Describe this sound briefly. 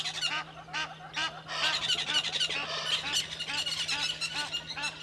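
A loud chorus of many birds calling at once in rapid, overlapping repeated calls.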